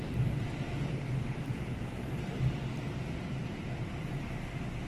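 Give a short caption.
Passenger train running, heard from inside the carriage.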